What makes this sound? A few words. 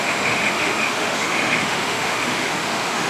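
water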